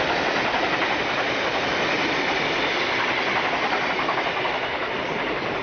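Vintage passenger carriages of a steam special running past on the climb, their wheels clattering over the rail joints as the tail of the train goes by and draws away. The sound stays loud, then fades near the end.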